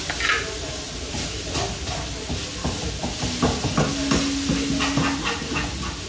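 Light clinks and scrapes of a utensil in a frying pan of sautéing mushrooms and onion, over a faint hiss. A brief low whine, broken by several short gaps, sounds in the middle.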